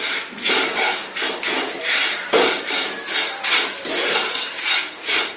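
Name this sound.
stirring spatula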